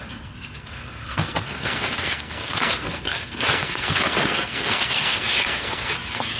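Paper towel crinkling and rubbing as spilled engine oil is wiped off a motorcycle's side, mixed with jacket fabric brushing, after a sharp click about one and a half seconds in.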